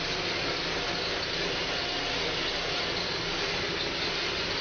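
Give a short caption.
Valtra 6800 TwinTrac tractor's diesel engine running steadily under load, heard from inside the cab, as it drives a 3-metre pasture topper through tall grass.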